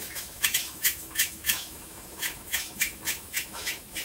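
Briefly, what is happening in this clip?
Kitchen knife scraping the skin off small potatoes.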